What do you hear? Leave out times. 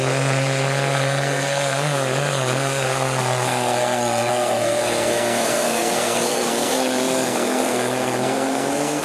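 Peterbilt semi truck's diesel engine at full throttle pulling the sled.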